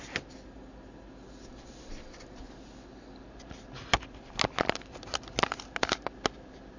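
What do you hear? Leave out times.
Spatula scraping peanut butter out of a glass measuring cup into a thin foil pie pan: irregular clicks, knocks and scrapes.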